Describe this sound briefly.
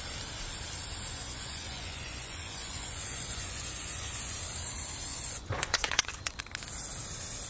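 Aerosol spray-paint can spraying with a long steady hiss.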